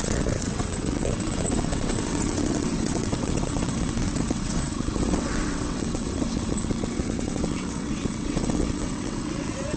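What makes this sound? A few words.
motorcycle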